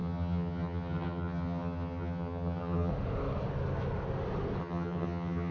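BETA Technologies ALIA all-electric aircraft's electrically driven propeller humming steadily as the plane takes off and climbs, with a broader rushing drone swelling about halfway through.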